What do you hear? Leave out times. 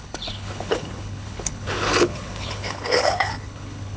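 A man eating from a bowl held to his mouth: slurps and mouth noises.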